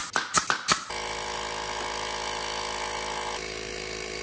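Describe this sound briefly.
Pneumatic nail gun driving several nails into plywood in quick succession, each a sharp crack.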